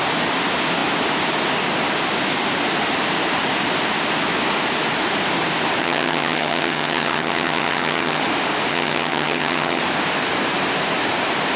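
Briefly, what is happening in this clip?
Steady rushing of white water over the rocky rapids of the Uruguay River narrows, an even roar with no breaks.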